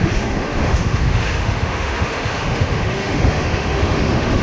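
Wind buffeting the microphone over the steady wash of shallow surf breaking around the legs.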